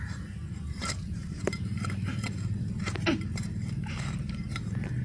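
Small metal hand hoe chopping and scraping into dry, root-matted soil, giving a few scattered crunches and knocks over a low steady hum.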